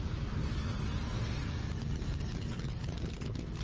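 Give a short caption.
Steady roar of aerosol insecticide spray burning as a jet of flame at the can's nozzle.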